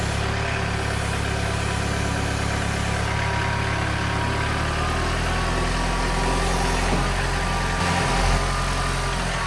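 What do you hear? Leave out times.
John Deere 4044R compact tractor's four-cylinder diesel engine running steadily at low revs as its front loader lifts a box blade on a chain, with a couple of light clanks.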